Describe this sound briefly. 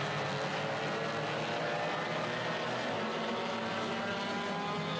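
A pack of compact tuner-class race cars running flat out, several engines revving up and down together so that the pitch keeps rising and falling as cars pass.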